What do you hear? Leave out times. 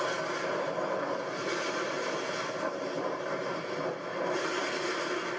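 Roller coaster train running along its track: a loud, steady rush of wheel and wind noise that dips briefly a few times.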